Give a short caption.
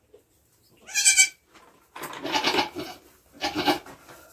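Nigerian Dwarf goats bleating.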